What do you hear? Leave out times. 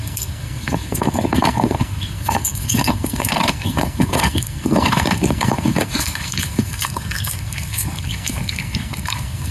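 Pit bull chewing and gnawing on a piece of food: irregular wet crunches and mouth clicks, coming in clusters.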